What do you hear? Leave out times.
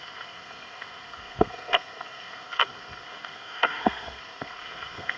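Water sloshing and splashing at the surface around an underwater camera housing held at the waterline, with scattered sharp clicks and taps.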